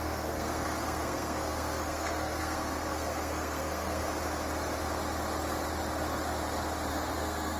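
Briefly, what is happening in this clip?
Tractor-driven New Malwa thresher running while threshing pearl millet (bajra) heads.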